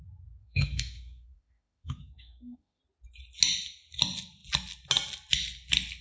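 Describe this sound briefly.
Wire potato masher mashing boiled potatoes in a glass bowl.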